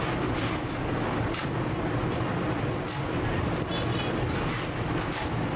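Steady low drone of bakery machinery running, with scattered light taps and clicks over it.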